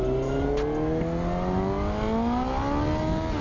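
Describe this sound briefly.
Suzuki GSX-R1000 inline-four with a loud pipe revving up hard through a gear, its pitch climbing steadily.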